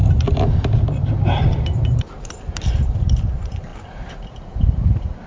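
Low rumble on the helmet camera's microphone, with light metallic clicks of climbing gear as a cam is worked into a rock crack. The rumble stops abruptly about two seconds in, leaving quieter scattered clicks and a soft knock about four and a half seconds in.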